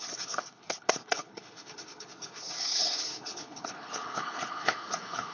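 Black felt-tip marker scratching over a cardboard toilet-paper tube as it is coloured in, with sharp clicks in the first second and a half. A thin, steady squeak sets in about four seconds in.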